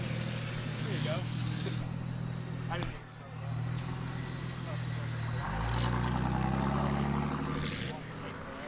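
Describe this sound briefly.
A vehicle engine idling.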